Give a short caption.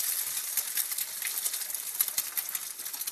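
An egg frying in a cast iron skillet: a steady sizzle with small crackling pops.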